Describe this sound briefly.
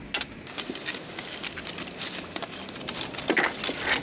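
Wooden sticks and branches clattering, knocking and rustling as they are handled and lashed onto a stick frame.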